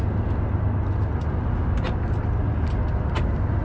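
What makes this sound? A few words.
boat engine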